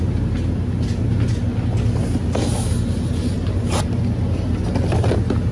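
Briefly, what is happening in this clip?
Steady low hum of supermarket background noise.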